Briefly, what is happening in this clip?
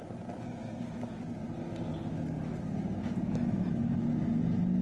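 Low mechanical hum with a few pitched tones.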